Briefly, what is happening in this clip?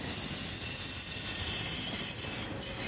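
Double-stack intermodal freight cars rolling past: a steady rumble of steel wheels on rail.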